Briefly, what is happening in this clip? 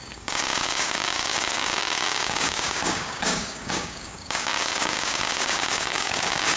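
MC721 Bazooka Roman candle firing repeatedly: sharp pops as shots launch on gold glittering tails and burst into chrysanthemums, over dense, steady crackling.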